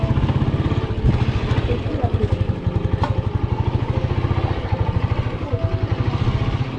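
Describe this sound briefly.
A motorcycle engine running close by with a steady, rapid low putter, and faint voices in the background.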